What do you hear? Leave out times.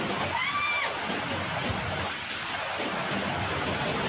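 Steady rain falling on a wet concrete court.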